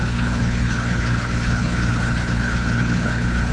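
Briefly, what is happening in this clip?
Vehicle engine running steadily: a low, even drone with a constant higher whine above it.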